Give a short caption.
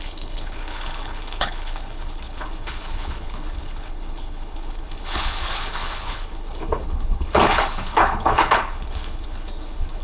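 Egg-battered pollock fillets sizzling in oil in a nonstick frying pan that is not yet fully hot, so the sizzle is light. Short clicks and taps of a metal spoon against the pan run through it as pieces are laid in.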